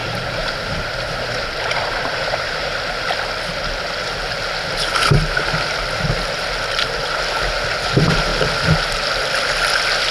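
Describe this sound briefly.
Steady rush of river water flowing past a kayak through shallow riffles.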